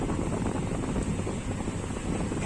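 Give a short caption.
Steady rumble and rush of a moving train, with wind buffeting the microphone.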